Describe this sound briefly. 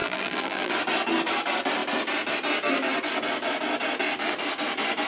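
Handheld spirit box (radio-sweep device) scanning rapidly through radio stations.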